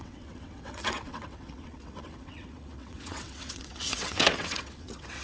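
Pen scratching across ruled notebook paper in a few short strokes as words are written, with a louder paper rustle near the end.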